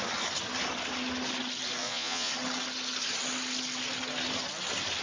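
Concrete boom pump truck running under load while concrete is pumped through the hose into the ICF wall forms: a steady, loud mechanical noise with a low hum that cuts in and out several times.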